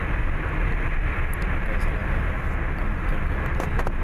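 Steady road and wind noise heard from inside a moving vehicle, a low rumble with a few short clicks about four seconds in.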